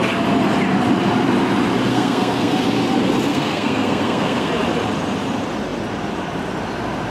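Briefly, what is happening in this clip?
Street noise on a busy city sidewalk.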